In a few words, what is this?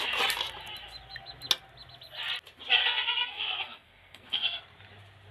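goat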